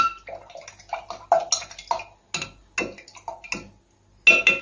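Spoon clinking in a glass while a drink is stirred: small taps and liquid sounds, then two sharp ringing clinks about four and a half seconds in.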